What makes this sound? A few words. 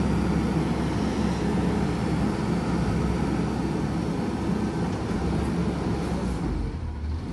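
garbage truck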